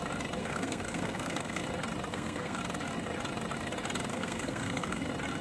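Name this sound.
packing machine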